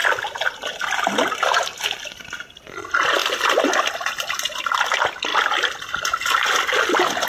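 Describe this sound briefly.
Shallow water splashing and sloshing as a mass of small silver fish thrash, crowded in a seine net, and hands scoop through them.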